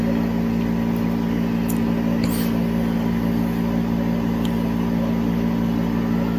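Steady low hum made of several even tones, like a running household appliance, with one faint click about two and a half seconds in.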